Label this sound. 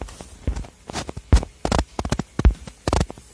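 high heels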